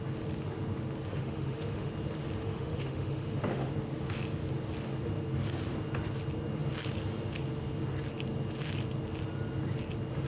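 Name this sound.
chewing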